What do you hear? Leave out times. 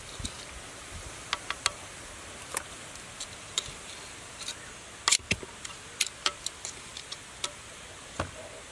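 Metal kitchen tongs clicking and clacking against a clay pot and a plastic basket as boiled potatoes are lifted out and dropped in.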